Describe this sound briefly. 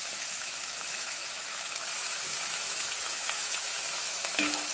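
Chopped onions sizzling steadily in hot oil in a pan, a continuous frying hiss.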